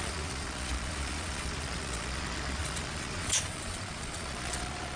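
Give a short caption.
Steady low engine and road rumble inside a car's cabin.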